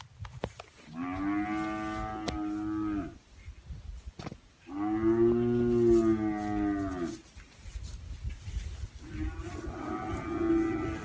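Cattle mooing: three long moos, each lasting about two seconds, at a steady pitch and trailing slightly downward at the end. The third starts near the end and is still going when the sound cuts.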